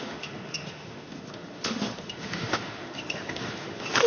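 Badminton rackets striking a shuttlecock in a doubles rally: a run of sharp hits, with court shoes squeaking. The rally ends in a loud jump smash about four seconds in.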